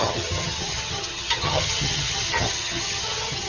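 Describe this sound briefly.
Raw pork pieces sizzling in a hot wok as they are stir-fried, with a steady frying hiss and a metal spatula scraping and clinking against the wok at irregular moments.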